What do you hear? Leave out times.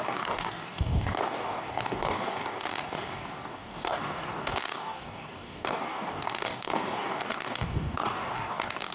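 Aerial fireworks going off: a long, irregular run of sharp bangs and pops, with a few wavering high whistles among them.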